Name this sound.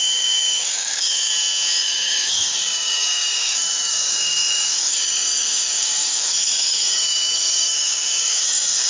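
angle grinder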